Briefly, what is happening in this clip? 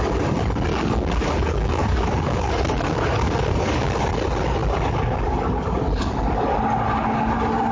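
Car engine, wind and road noise at track speed, heard from inside the car, loud and steady.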